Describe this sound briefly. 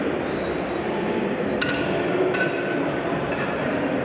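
Background chatter in a large hall, with several sharp metallic clinks of steel barbell collars and plates, a few of them ringing briefly.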